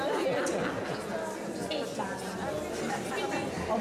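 A congregation's many voices chatting and greeting one another at once, overlapping with no single voice standing out.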